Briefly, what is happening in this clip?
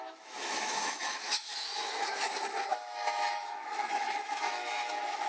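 A CSX freight locomotive's horn sounding a multi-tone chord in long blasts as the train approaches.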